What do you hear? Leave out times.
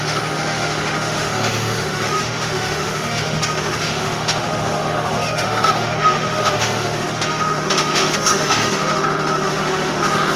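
Mahindra tractor's diesel engine running steadily, with scattered knocks and rattles.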